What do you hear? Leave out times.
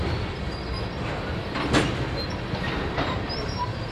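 Freight train cars rolling past on the rails with a steady rumble of wheels on track.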